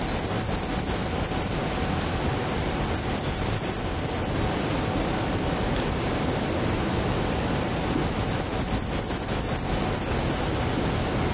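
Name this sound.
songbird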